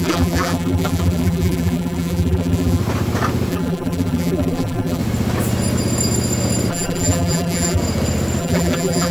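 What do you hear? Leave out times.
Engine of a ride-on backyard train running steadily as the train rolls along, with scattered sharp clicks and knocks from the running gear.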